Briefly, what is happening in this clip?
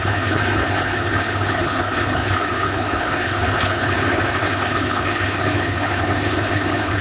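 Steady background hum and hiss with a few fixed tones, unchanging throughout.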